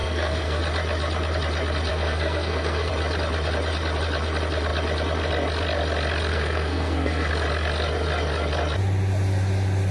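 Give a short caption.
Truck-mounted borewell drilling rig's engine running steadily, with a rushing hiss of air and cuttings blowing from the bore.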